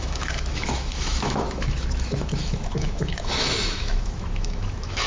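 Basset hound chewing a piece of ginger: irregular mouth clicks and smacks, quickest in a run near the middle, with a short hiss about three and a half seconds in, as she works the food and licks her lips.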